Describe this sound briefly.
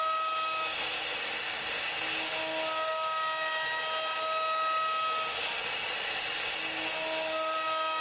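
CNC router's high-speed spindle carving a relief pattern into a wooden panel.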